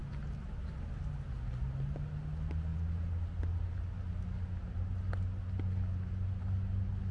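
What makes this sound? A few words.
engine hum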